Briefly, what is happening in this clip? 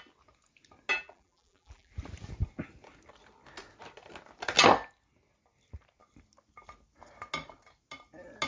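Two people eating jjapaghetti black-bean noodles: chewing, with scattered sharp clicks and knocks of wooden chopsticks against ceramic bowls and a platter.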